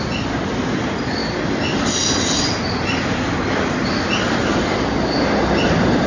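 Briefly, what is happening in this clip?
Double-stack container freight train rolling past.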